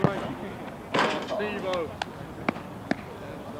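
A football kicked hard in a shot at goal: one sharp, loud thud of boot on ball about a quarter second in. A few fainter, short ball knocks follow later.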